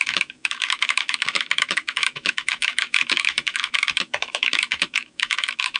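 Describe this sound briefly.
Fast typing on a mechanical keyboard with stock Gazzew U4T 65g tactile switches, GMK Hennessey doubleshot ABS keycaps, an FR4 plate and an aluminium Tofu60 case.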